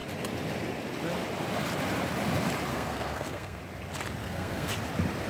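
Small sea waves washing in over a rocky, pebbly shore, a steady rushing that swells and eases, with a few short clicks among the stones.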